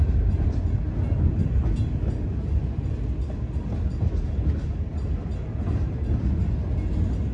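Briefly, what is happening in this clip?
Freight train of centerbeam flatcars loaded with lumber rolling past: a steady heavy rumble of steel wheels on the rails.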